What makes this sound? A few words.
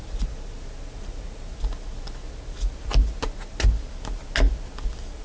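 trading cards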